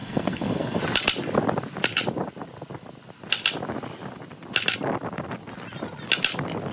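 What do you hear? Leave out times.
Hammer striking a wooden-handled chisel to cut a hinge recess into the edge of a wooden door panel.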